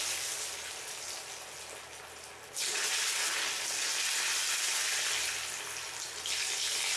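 Battered chicken pieces deep-frying in hot oil in a steel pan, sizzling. The sizzle jumps up suddenly about two and a half seconds in and again near the end as more battered pieces go into the oil.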